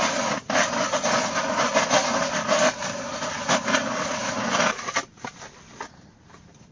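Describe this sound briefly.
Hand-crank ice auger drilling a fishing hole through lake ice.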